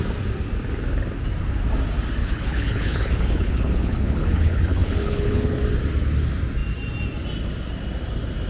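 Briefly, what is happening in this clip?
Road traffic of cars, vans and motorbikes passing on a street.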